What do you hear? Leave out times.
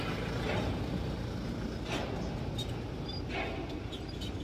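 Ambulance van driving away over a dirt track: a steady low engine and tyre rumble, with a few brief sharper sounds over it.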